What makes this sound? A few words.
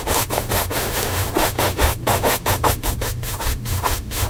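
shoe brush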